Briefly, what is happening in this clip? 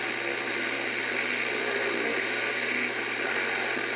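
Steady hiss of radio static (white noise) from a Sony portable CD/cassette radio.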